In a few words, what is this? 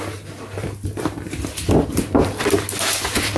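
book pages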